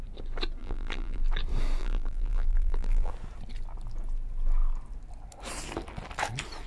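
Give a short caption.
Close-miked chewing and biting of a whole slab of bacon, with many small wet mouth clicks and crackles.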